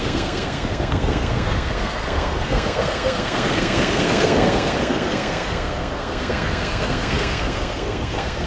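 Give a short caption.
Sea waves washing over a rock ledge at the water's edge, with wind buffeting the microphone: a steady, even wash of noise.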